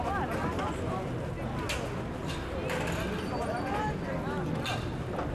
Piazza Campo de Fiori, Roma RM, Italy - Closing market at Campo deFiori
Market closing, pedestrians
Fin de marché, passants